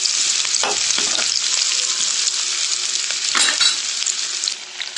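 Chopped onions, green chillies and crushed garlic sizzling in hot oil in a pan while a spatula stirs and scrapes them, with a couple of louder scrapes past the middle. The sizzle drops quieter near the end.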